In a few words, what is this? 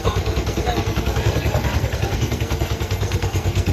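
vehicle engine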